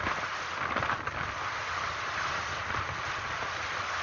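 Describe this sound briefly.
Motorbike riding along an expressway: a steady rush of wind and road noise.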